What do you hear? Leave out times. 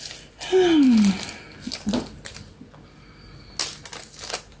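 Plastic bag of diamond-painting resin drills crinkling as it is handled and emptied, with scattered light clicks from the drills and a small clear plastic storage box.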